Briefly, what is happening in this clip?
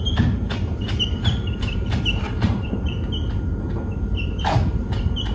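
Young white chickens peeping softly: short high cheeps repeated through the whole stretch, with scattered light taps and rustles as the birds peck and move about on the bedding.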